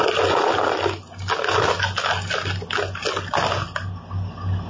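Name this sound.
chip bag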